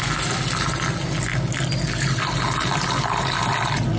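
Water poured in a steady stream into a clay kadhai of sautéed potato and tomato, splashing as it fills the pan; the pouring stops about three and a half seconds in.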